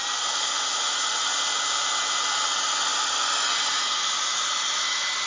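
Hair dryer switched on, spinning up over about a second and then running steadily: a loud rush of air with a thin, steady motor whine.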